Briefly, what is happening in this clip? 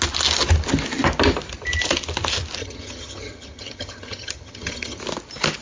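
A cardboard package being cut open with a box cutter and torn apart by hand: irregular scraping, crinkling and tearing with scattered sharp knocks.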